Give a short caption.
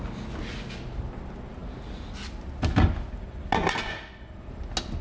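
Stainless steel pots and lids clanking and knocking as they are rummaged through and pulled out of a kitchen cupboard.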